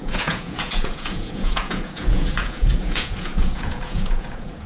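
Hands handling drone packaging and accessories: an irregular run of light clicks, rustles and small knocks, with a few low thumps.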